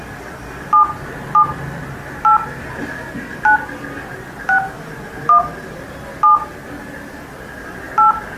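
Touch-tone (DTMF) keypad beeps from a smartphone's in-call dial pad as digits are pressed one at a time. About ten short two-note beeps come at uneven intervals as a 12-digit Aadhaar number is keyed into an automated phone menu.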